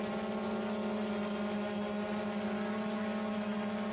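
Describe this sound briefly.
DJI Phantom quadcopter's motors and propellers running steadily in flight: an even buzzing hum made of several fixed tones, unchanging throughout.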